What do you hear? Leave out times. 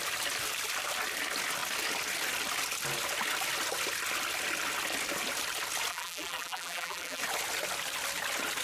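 Tap water pouring into a metal basin and splashing over cow legs as they are scrubbed by hand.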